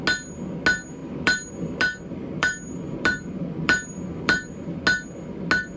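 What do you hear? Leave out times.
Hand hammer striking red-hot 10 mm round steel bar on the horn of an anvil, drawing it out thinner.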